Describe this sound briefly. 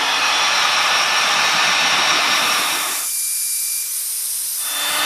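DeWalt heat gun running.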